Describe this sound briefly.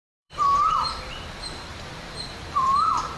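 Dead silence.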